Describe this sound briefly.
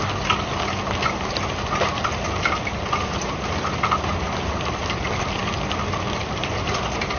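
Steady rain on a corrugated roof: an even hiss of rainfall with scattered louder drips ticking on the sheeting.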